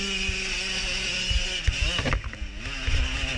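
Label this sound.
dirt bike engine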